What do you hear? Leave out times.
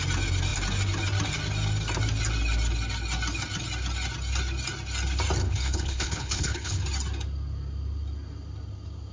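Wire whisk stirring a milk pudding mixture in a stainless steel saucepan.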